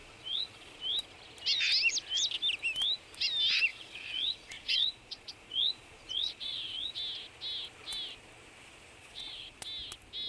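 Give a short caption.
Birdsong in woodland: several small birds chirping and whistling.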